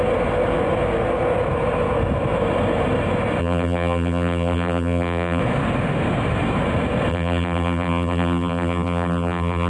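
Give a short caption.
East Coast InterCity 225 express train's Mark 4 coaches running past close by: a steady, loud rolling rumble of wheels on rail with some clickety-clack.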